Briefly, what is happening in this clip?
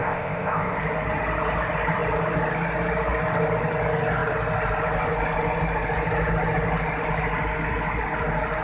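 A fishing boat's engine running steadily at a constant pitch.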